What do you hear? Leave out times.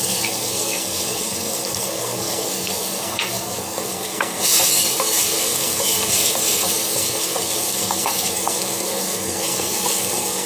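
Chopped garlic and onion sizzling in hot oil in a stainless steel pan, stirred with a wooden spoon that clicks against the pan now and then.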